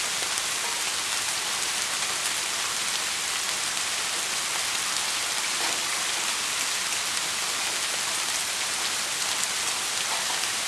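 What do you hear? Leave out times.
Steady rain falling, an even hiss.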